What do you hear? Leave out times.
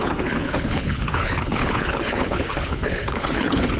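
Specialized Enduro mountain bike descending a loamy dirt trail: tyres rolling over dirt and wind on the microphone.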